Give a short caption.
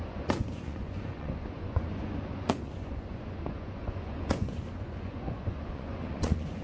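Aerial fireworks shells bursting overhead.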